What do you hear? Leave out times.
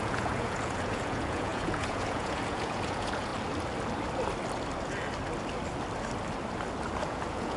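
Shallow, rocky river flowing over stones, a steady rushing of water close to the microphone.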